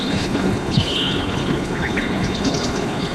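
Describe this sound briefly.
Small birds giving a few short chirps over a steady low hum.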